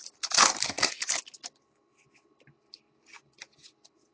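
Wrapper of a football trading-card pack being opened, with a loud rustle in the first second and a half. Then come faint scattered clicks as the cards are handled.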